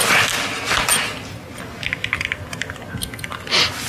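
Mobile phone keys being pressed to dial a number: a quick run of about eight light clicks a little over one and a half seconds in, after a few handling knocks.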